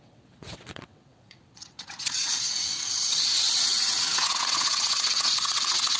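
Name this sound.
toy train motor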